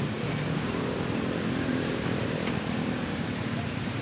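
KRL Commuterline electric train running toward the listener, its traction motors humming steadily under the rumble of wheels on the rails.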